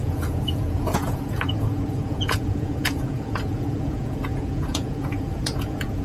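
Chicks pecking in a brooder: irregular, faint, sharp ticks a fraction of a second to about a second apart, with a couple of very faint short peeps over a steady low hum.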